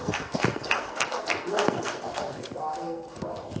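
A small congregation clapping: scattered, uneven hand claps, with a voice or two among them.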